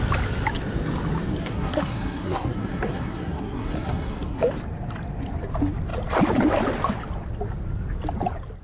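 Water sloshing and trickling around hands holding a largemouth bass in shallow water as it is released, over a steady low wind rumble on the microphone. A louder burst of splashing comes about two-thirds of the way through as the fish kicks free, and the sound cuts off suddenly near the end.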